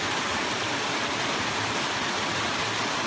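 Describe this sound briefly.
Mountain stream running over rocks and a small cascade into a pool: a steady, even rush of water.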